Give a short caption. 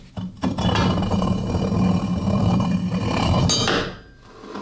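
Heavy, rusty cast-iron pulley handled on a wooden tabletop: scattered knocks, thunks and metallic clinks as it is picked up, turned and set down.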